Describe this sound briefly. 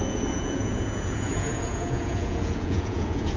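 Articulated tram running alongside a tram stop.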